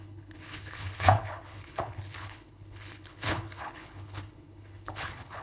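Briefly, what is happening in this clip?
Chef's knife chopping fresh spinach on a wooden cutting board.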